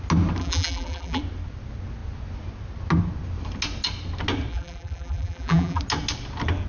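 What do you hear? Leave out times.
Hand tools working bolts under a pickup truck: sharp metal clicks and clinks from a wrench and ratchet, coming in short irregular clusters rather than a steady ratcheting run.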